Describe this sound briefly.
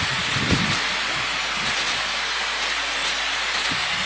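Steady hiss of open-microphone room noise in a large church.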